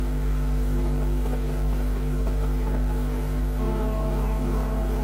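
Steady electrical mains hum with a stack of overtones, the kind of hum picked up on a live-stream audio line. A run of faint ticks comes through in the middle, and a faint extra tone is added from about three and a half seconds in.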